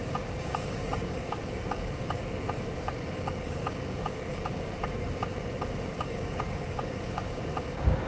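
Vehicle's hazard-light flasher clicking in an even rhythm, about three clicks a second, over steady low cabin and road noise.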